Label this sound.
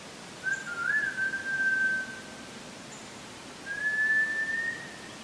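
whistle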